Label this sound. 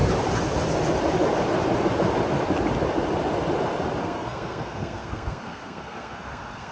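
train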